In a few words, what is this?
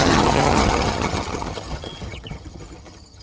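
film soundtrack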